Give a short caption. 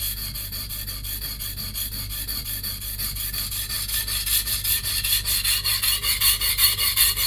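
Santoku blade with a VG10 steel core rubbed back and forth on a coarse 180-grit whetstone in quick, even strokes.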